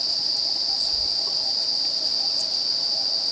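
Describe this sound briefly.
Steady, high-pitched drone of an insect chorus in dry savanna, unbroken and even in level.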